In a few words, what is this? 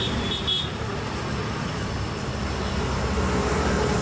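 traffic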